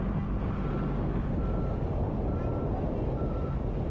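A backup alarm beeping steadily, short beeps about once a second, over the low, steady running of a heavy diesel engine; a machine or truck is reversing.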